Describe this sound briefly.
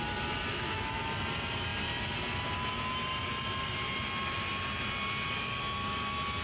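Ilyushin Il-76 four-engine jet transport taxiing, its turbofan engines running with a steady roar and a whine.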